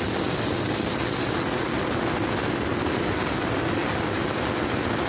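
Black & Decker HD555K 550 W corded hammer drill running steadily at full speed with no load, its motor and chuck spinning freely in the air.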